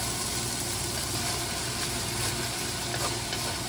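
Ground beef sizzling steadily in a nonstick frying pan as shredded carrots go in, with a wooden spatula stirring in the last second or so.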